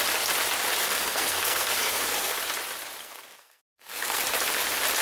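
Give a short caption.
Hard rain falling steadily: a dense hiss with fine drop ticks.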